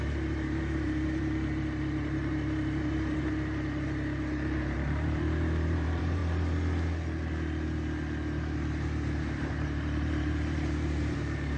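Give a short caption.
2004 Yamaha Kodiak 450 ATV's single-cylinder four-stroke engine running under way.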